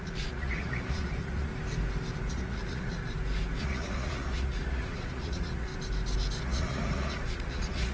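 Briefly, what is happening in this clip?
Graphite pencil scratching on sketchbook paper in short, irregular strokes, over a steady low hum.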